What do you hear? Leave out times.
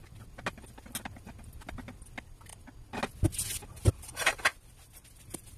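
Kitchen handling sounds during food preparation: scattered sharp clicks and taps of items on the counter.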